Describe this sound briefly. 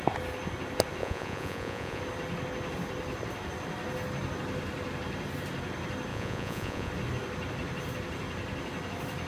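Epson SureColor S40670 large-format printer running as it prints a vinyl banner: a steady mechanical hum with a faint steady tone.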